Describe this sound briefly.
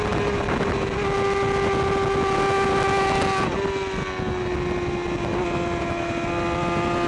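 Kawasaki ZXR400 race bike's inline-four with a Pipewerx exhaust howling at high revs at full throttle.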